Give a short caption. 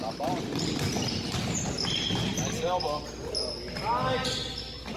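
Basketball dribbled and bouncing on a hardwood gym floor, with indistinct voices of players and spectators echoing in the large hall.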